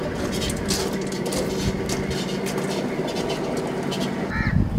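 Clicks and scratches of hands working a plastic electrical connector and wiring at a truck's rear light assembly, over a steady machine hum. A bird calls briefly near the end.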